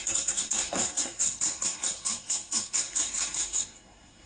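Wire balloon whisk stirring tare into tonkotsu broth in a ceramic bowl, its tines clicking against the bowl in a quick even rhythm of about six strokes a second. The whisking stops about four seconds in.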